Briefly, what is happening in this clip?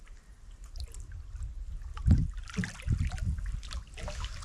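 Canoe being paddled on open water, with a low, gusty rumble of wind on the microphone.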